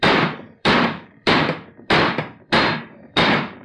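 Heavy hammer striking the steel yoke of an F250 drive shaft's CV head, eight evenly spaced metal blows about two thirds of a second apart, each ringing briefly. The blows are driving out a stubborn U-joint bearing cap.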